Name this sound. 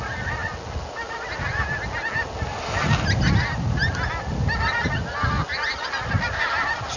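geese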